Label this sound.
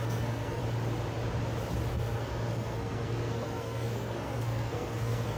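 machine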